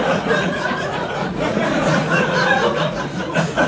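Audience laughing and chuckling, many voices overlapping at once.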